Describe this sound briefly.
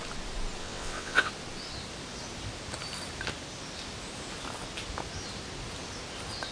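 Outdoor ambience with faint, short bird chirps and scattered light taps and rustles.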